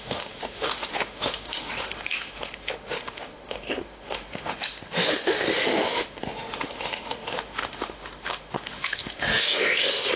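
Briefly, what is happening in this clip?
Close-miked eating sounds of spicy braised beef bone marrow.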